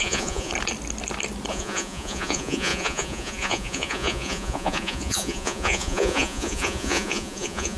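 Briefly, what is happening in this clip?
Close-miked chewing of sushi rolls: irregular wet mouth clicks and crunches.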